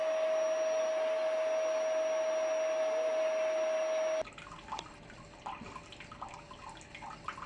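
Steady whooshing noise of an electric appliance's motor and fan with a steady whine, cutting off suddenly about four seconds in. Then quieter water sounds at a washbasin tap, with scattered small drips and ticks.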